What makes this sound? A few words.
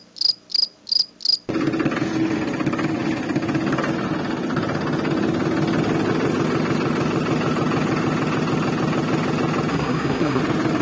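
crickets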